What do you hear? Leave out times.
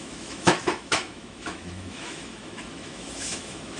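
Scattered light clicks and knocks from someone moving about a tiled room and handling a broom and dustpan.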